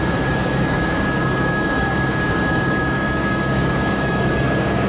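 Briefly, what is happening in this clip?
Cabin noise of a Eurocopter AS350B Ecureuil helicopter in flight: a steady high turbine whine over a low rotor and engine drone, heard from inside the cockpit.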